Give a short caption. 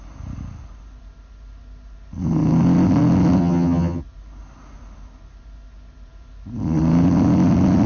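Loud, regular snoring from someone asleep.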